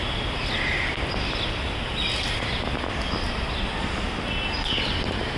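Outdoor ambience: a few short bird chirps and calls over steady low background noise, with a few faint clicks in the middle.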